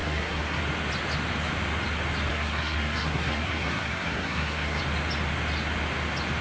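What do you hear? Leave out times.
Diesel locomotive engine idling with a steady low rumble.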